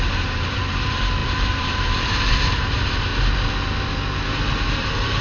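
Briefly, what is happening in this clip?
An ATV engine running steadily at cruising speed, with a faint whine that drifts slowly up and down in pitch.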